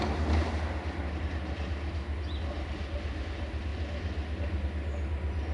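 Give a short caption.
EGM621 class 65 diesel-electric locomotive approaching from a distance: a steady low engine rumble.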